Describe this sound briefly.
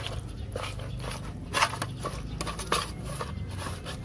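Hands rubbing spice powder into raw catfish pieces on a wide aluminium plate: wet squishing and frequent small clicks and taps of the fish against the metal, over a low rumble.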